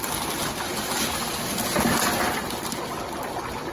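Dry ice bubbling and gurgling in hot water, a steady churning, with one brief louder surge about two seconds in.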